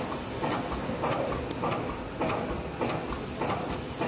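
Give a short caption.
Alcohol swab and wet wipe packing machine running.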